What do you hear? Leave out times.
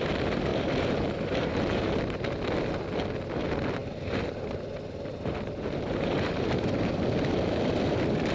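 Wind rushing over the microphone on a moving motorcycle, mixed with engine and road noise.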